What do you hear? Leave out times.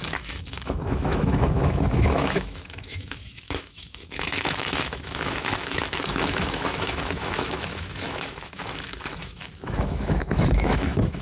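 Purple reformed gym chalk bars being crushed and crumbled by hand: irregular crunching and powdery crumbling, with a few short pauses between squeezes.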